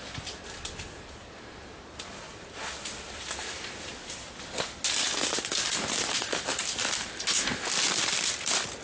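Dry brush, cane stalks and dead leaves crackling and snapping as someone pushes through thick undergrowth on foot. A few scattered faint crackles at first, then a dense, loud run of crackling and snapping from about five seconds in.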